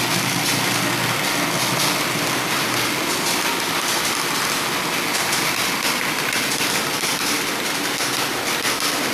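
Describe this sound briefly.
Model electric locomotive, a miniature of the Companhia Paulista 'Baratinha' GE B-B, running with a coach on a model railroad: a steady motor hum with wheel noise on the track.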